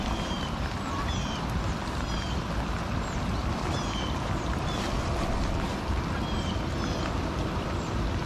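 Rain falling on the lake with wind rumble on the microphone, a steady hiss. Short high chirps, about one a second, run over it throughout.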